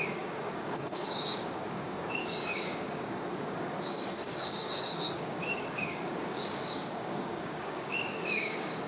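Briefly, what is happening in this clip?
Caged zebra finches calling.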